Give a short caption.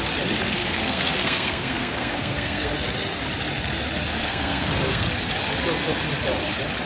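Pedestrian street ambience.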